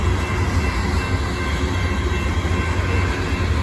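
Freight train of grain covered hopper cars rolling past, a steady low rumble of wheels on the rails.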